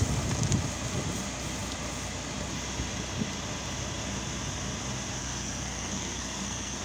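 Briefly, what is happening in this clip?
Outdoor street ambience: wind buffeting the microphone and traffic noise.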